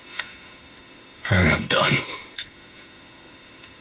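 A brief murmured utterance from a person about halfway through, with a few faint sharp clicks before and after it.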